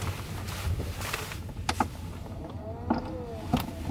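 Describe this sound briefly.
Fabric rustling and handling noises as a blanket, a jacket and nylon down booties are moved about, with scattered knocks and clicks.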